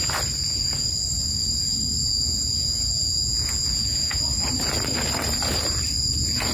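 Steady high-pitched insect drone, two unbroken tones, with scattered crunches of footsteps on dry leaf litter.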